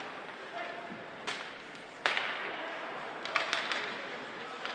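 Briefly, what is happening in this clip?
Ice hockey play: sticks hitting the puck in sharp clacks, several of them spread through, over the hiss of skates on the ice and rink noise.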